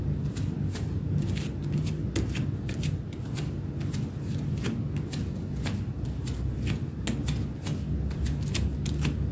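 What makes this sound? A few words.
footsteps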